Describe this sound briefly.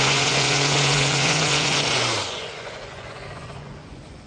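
Husqvarna 325iLK battery-powered string trimmer edging grass along a concrete walkway.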